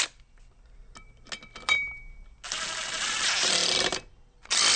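A DeWalt 20V MAX XR cordless impact driver spins a socket onto a boat propeller's castle nut, tightening it on the prop shaft. It runs in loud bursts: a short one at the start, then two longer ones about halfway through and near the end, with light clicks in between.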